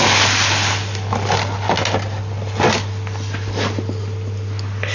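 Rustling and a few light taps as a boxed model kit is handled and moved, over a steady low hum.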